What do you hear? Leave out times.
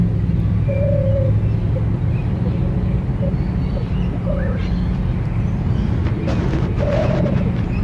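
Scattered short bird calls and chirps over a steady low hum.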